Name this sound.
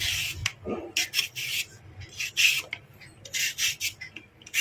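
vegetable peeler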